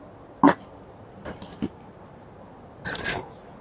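Handling noise as the recording phone is picked up and tilted: a soft knock, a few light clicks about one and a half seconds in, and a short scraping rustle near the end.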